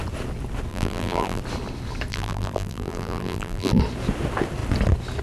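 Close-miked chewing and wet mouth sounds of a man eating a meatloaf dinner with a spoon: scattered lip smacks and small clicks, with two louder, deeper mouth sounds near the end.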